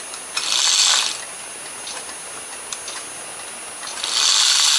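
Small kit-built DC electric motor, its wire coil spinning between fixed magnets, whirring in two short runs as the circuit to the battery is made: once for under a second, then again for about two seconds near the end. It is being run to check which way the propeller shaft turns.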